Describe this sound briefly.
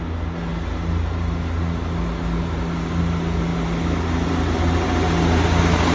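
A diesel multiple unit train approaching and running in along the platform.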